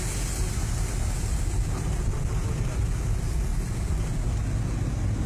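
Heavy water pouring from the hillside onto the road and the vehicle, heard from inside the vehicle as a loud, steady rushing with a deep rumble.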